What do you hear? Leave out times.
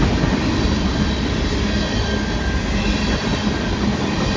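Freight train passing: steady rolling noise of the cars.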